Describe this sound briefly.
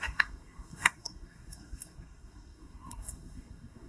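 Sharp clicks of a computer mouse and keyboard at irregular intervals, some in quick clusters of two or three.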